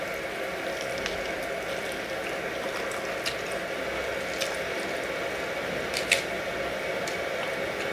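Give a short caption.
Close-up eating sounds: wet, squishy chewing and mouth clicks from soft, cheesy bread, over a steady room hum.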